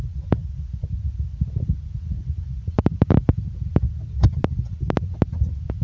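Low, uneven rumble on a handheld phone's microphone, the kind made by wind and handling, with scattered sharp clicks that bunch up about halfway through.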